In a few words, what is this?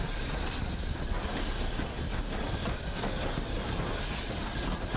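steam locomotive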